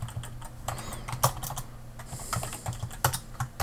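Computer keyboard typing: quick, irregular keystrokes as text is typed into a terminal editor.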